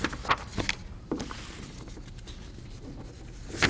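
Sheets of paper being handled and shuffled close to a microphone: a few crisp rustles and clicks about half a second in, and a louder cluster near the end.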